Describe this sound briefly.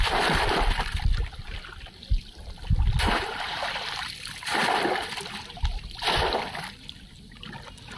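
Shallow water splashing and sloshing as hands grope and a body wades through it, in irregular swells with a few quieter lulls.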